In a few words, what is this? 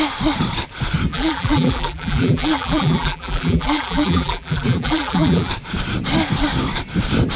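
breathing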